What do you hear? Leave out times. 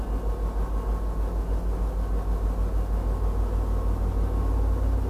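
Low, steady rumble of an MBTA diesel commuter train creeping slowly through the station.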